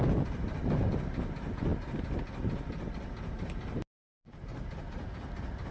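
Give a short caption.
Steady low engine rumble of a small fishing boat.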